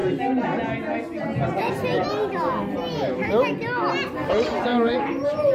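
Several children's voices chattering and calling out over one another.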